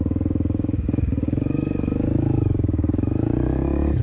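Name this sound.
motorcycle engine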